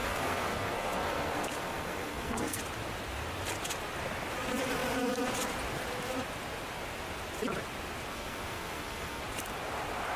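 Tape being pulled off the roll and wrapped around a plastic milk jug to seal it shut, a continuous noise with a few light knocks as the jug is handled.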